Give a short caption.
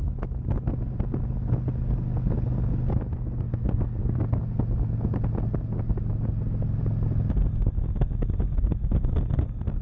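Motorcycle engine running at highway speed, a steady low hum under heavy wind buffeting on the microphone.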